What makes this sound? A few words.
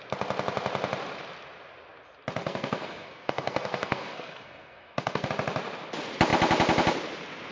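machine gun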